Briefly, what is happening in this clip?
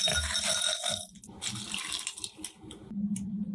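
Drink-making sounds: sharp glass clinks and liquid splashing and pouring into glass jars.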